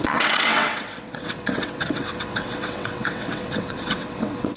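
Handling noise from a mini cordless chainsaw: its plastic body scraping on a wooden tabletop, loudest in the first second, then faint scattered clicks as the side-cover nut is turned off by hand.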